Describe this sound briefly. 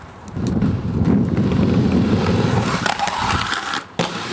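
Aggressive inline skates rolling hard on concrete paving.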